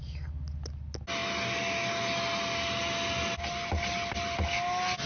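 A low rumble in a moving car, cut off about half a second in by a shop vacuum running with a steady whine. Its hose nozzle knocks twice against the car's interior near the end.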